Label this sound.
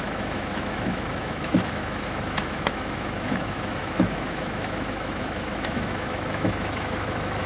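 machinery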